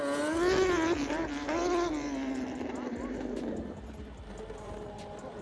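A small motorcycle riding along a dirt road. Over it, a long wordless voice wavers up and down in pitch for about four seconds, then fades.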